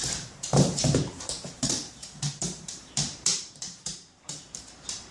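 Dog scrambling and pouncing on a hardwood floor: a quick, irregular run of sharp claw clicks and paw thumps that thins out near the end.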